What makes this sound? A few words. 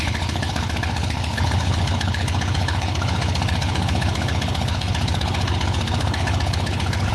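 aircraft engine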